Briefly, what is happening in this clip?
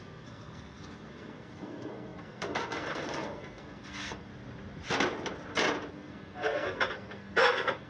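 Thin aluminum siding sheet being worked in a portable siding brake.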